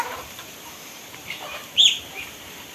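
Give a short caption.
Hens clucking.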